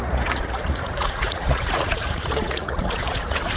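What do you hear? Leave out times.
Sea water sloshing and splashing right at the microphone, with wind on the microphone. Frequent irregular small splashes and drips as a fishing net is lifted and shaken over the water.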